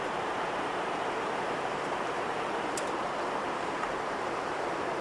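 Steady, even hiss of background room noise, with a single faint click about three seconds in.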